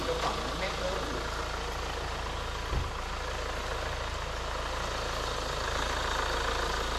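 Hyundai Tucson's four-cylinder turbodiesel running at idle as the SUV creeps forward with its bonnet up, a steady low drone that grows slightly louder toward the end. There is a brief low thump about three seconds in.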